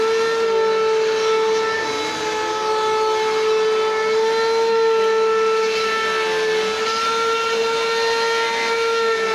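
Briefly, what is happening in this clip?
Bissell PowerForce Compact bagless upright vacuum cleaner running as it is pushed over a rug: a loud, steady, high motor whine, its pitch dipping briefly now and then.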